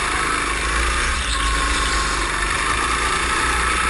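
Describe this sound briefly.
Go-kart engine running hard through a lap, its revs rising and falling with the corners, heard from the kart itself with a deep rumble underneath.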